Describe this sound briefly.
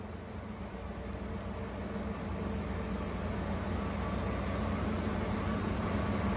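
Twin diesel locomotives pulling a departing passenger train past at close range.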